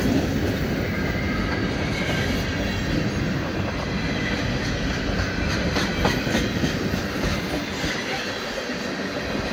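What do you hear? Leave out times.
Freight train of tank cars and covered hopper cars rolling past close by: a steady rumble of steel wheels on rail with clickety-clack over the rail joints.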